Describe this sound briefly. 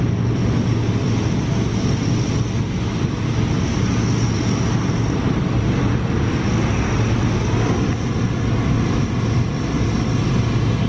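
Lockheed C-130B Hercules's Allison T56 turboprop engines idling on the ground.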